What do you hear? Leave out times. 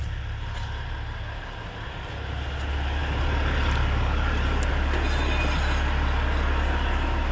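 Vehicle engine idling.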